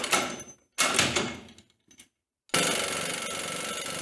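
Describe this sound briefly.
Steel stabilizer bar and bracket parts clinking and rattling as they are fitted by hand to a tractor's three-point hitch lower arm, in a string of short separate knocks, several with a ringing metallic note.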